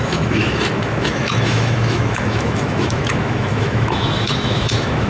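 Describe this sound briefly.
Close mouth sounds of a person eating: biting and crunching into a fresh cucumber slice and chewing rice and meat, with many short wet clicks and smacks scattered throughout. A low steady hum runs underneath.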